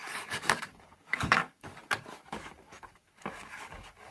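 Handling noises as the parts and accessory pack of a microphone isolation shield are opened and moved about: a string of irregular knocks and rustles, the loudest about one and a half seconds in.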